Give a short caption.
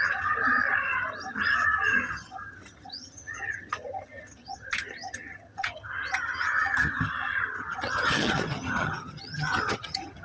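House crows cawing repeatedly, several birds calling over one another.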